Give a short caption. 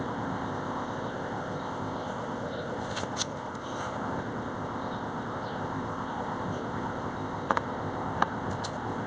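Steady background traffic noise from a street below.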